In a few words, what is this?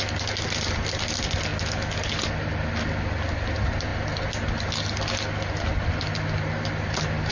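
plastic wrapper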